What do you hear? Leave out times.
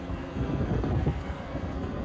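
Range Rover SUV's engine running as it ploughs slowly through soft sand, a steady hum under wind buffeting the microphone.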